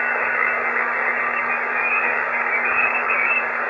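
Shortwave receiver's speaker giving a steady hiss of band noise through its narrow SSB filter on the 20-metre amateur band, with no station transmitting. The hiss steps up in level just at the start, with a faint click, as the receiver's preamp is switched on.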